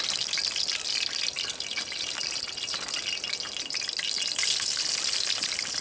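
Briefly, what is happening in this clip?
Flour-dredged pigeon quarters frying in hot sunflower oil in a frying pan, a steady crackling sizzle full of tiny pops.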